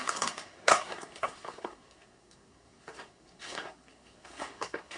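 Rustling and crunching of paper and debris being disturbed, with one sharp knock about a second in. Short, scattered rustles follow after a quieter spell.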